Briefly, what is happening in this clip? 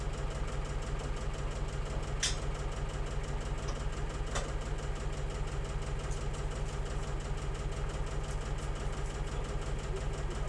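Farm machine's engine idling steadily with an even low pulse. A few short, sharp clicks sound over it.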